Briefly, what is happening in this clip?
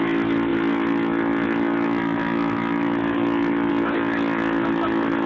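Piaggio Liberty 50 scooter engine running loud at steady revs while riding, its note coming through a burst exhaust muffler.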